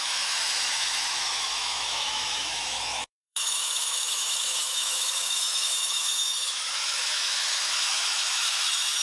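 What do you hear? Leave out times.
Handheld angle grinder cutting and grinding a block of sandstone: the motor's steady whine under the gritty scraping of the disc on stone.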